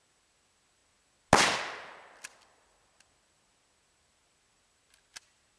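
A single 12-gauge shotgun shot about one and a half seconds in, with a tail of echo that dies away over about a second, followed by a few faint sharp clicks.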